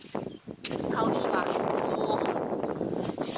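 A steel hoe chopping into firm, clayey mudflat soil: two sharp strikes, one at the start and one about half a second in, followed by the crumbling and scraping of clods as the soil is turned over.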